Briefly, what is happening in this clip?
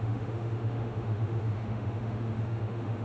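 Steady machine hum: a strong, even low drone with fan-like hiss over it, unchanging throughout.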